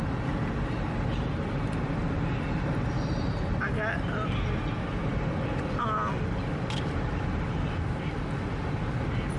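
Steady road and engine rumble inside a moving car's cabin, with a few faint snatches of voices.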